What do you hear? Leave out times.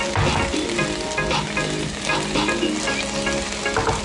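A sheet of seasoned dried whitebait (baengeo-po) sizzling and crackling in hot oil in a nonstick frying pan, with metal tongs pressing and turning it and clicking sharply against the pan a couple of times.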